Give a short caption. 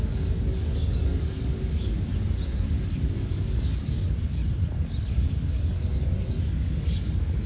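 City park ambience.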